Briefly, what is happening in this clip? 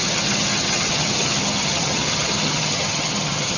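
Dornier 228-212's twin Garrett TPE331 turboprop engines running at taxi power: a loud, steady turbine whine and hiss over a low propeller drone.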